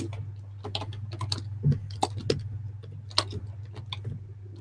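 Computer keyboard keys clicking faintly in short, irregular runs, over a low steady hum.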